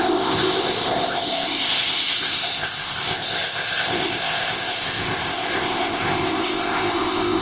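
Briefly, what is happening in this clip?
Single-engine modified pulling tractor under full power hauling a weight-transfer sled.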